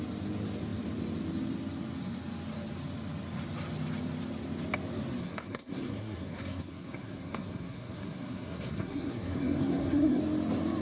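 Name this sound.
engine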